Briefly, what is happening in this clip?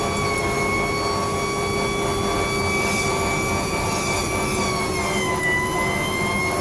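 Federal Q mechanical siren on a fire engine, heard from inside the cab.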